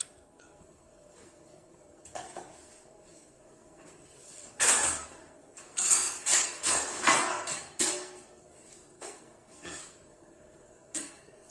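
Metal kitchen utensils and pots clattering: scattered clanks and knocks, with a loud run of several about four and a half to eight seconds in and a few single knocks after.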